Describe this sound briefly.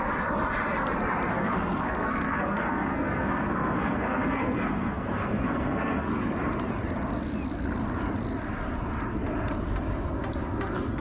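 A steady engine-like drone whose pitch drifts slowly up and down.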